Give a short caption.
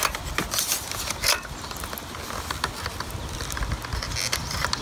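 Sharp plastic clicks and snaps as a clear plastic toy water-bead blaster is handled and its parts are worked.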